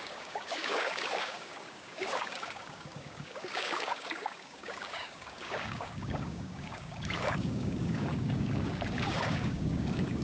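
Small waves lapping on a sand-and-pebble shore, a soft wash every second or so. About halfway through a steady low rumble comes in under them.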